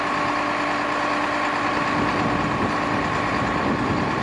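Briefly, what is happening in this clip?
International DT360 inline-six diesel of a 1989 International 1754 dump truck running steadily while its hydraulic hoist raises the dump bed.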